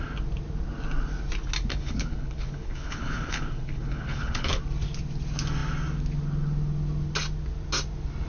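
Small sharp plastic clicks as calculator key switches are handled and fitted onto the keyboard circuit board: about half a dozen separate clicks, spread unevenly, over a low steady hum.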